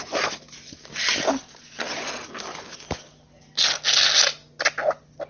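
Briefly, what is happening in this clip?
Paper rustling and scraping in irregular bursts as a spiral sketchbook's pages are handled.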